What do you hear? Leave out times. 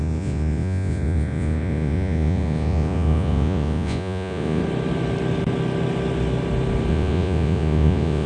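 An engine running steadily.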